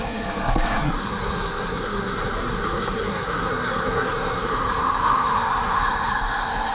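Steady rush of flowing water, with a single sharp knock about half a second in.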